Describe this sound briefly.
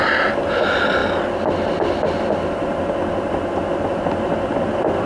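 Steady drone and rumble inside a moving vehicle's crowded rear compartment, with a constant hum.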